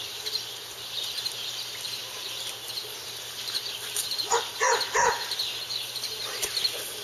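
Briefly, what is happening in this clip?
A dog barking in short bursts.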